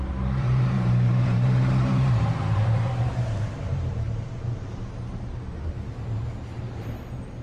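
Motor vehicle passing close by on a city street, its engine hum and road noise swelling to a peak about one to two seconds in and then fading into the steady hum of traffic.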